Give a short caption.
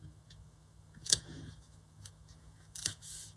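Scissors cutting paper: a few faint separate snips.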